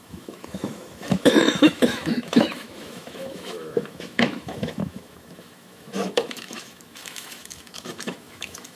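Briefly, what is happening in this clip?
Handling noise from unpacking a kit out of a moulded plastic carrying case.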